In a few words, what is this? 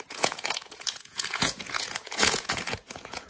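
card pack wrapper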